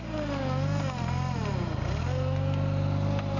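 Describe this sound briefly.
Suzuki Samurai 4x4's engine running under heavy load and revving as the truck winches itself through deep mud on a PTO-driven winch.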